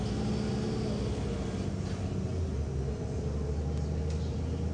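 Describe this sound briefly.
Engine and road noise heard from inside a 2018 Hometown Trolley, a rubber-tyred replica trolley bus, while it drives.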